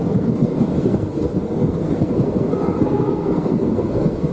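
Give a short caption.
A passenger train running at speed, heard from inside a coach: a steady rumble and rattle of wheels on the track.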